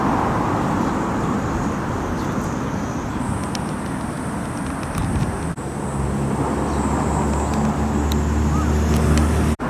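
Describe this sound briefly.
Steady background hum of distant traffic.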